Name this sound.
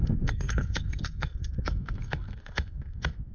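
knocking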